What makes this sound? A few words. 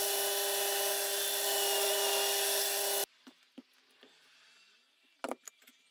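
belt sander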